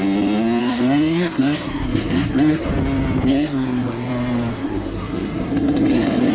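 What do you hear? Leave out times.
Off-road vehicle engine being ridden, its pitch rising and falling over and over as the throttle opens and closes.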